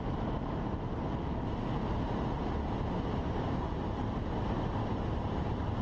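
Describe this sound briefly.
Light aircraft's propeller engine droning steadily under power, heard inside the cockpit as the plane climbs away from the grass airfield.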